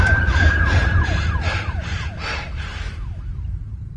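A siren sounding, a long held wail with a quick falling warble repeating about three times a second, fading away by about three seconds in over a low steady rumble.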